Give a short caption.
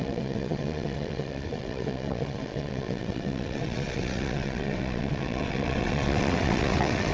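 Passenger train running on the line, heard from an open carriage window: wheels clattering over the rail joints under a steady low rumble.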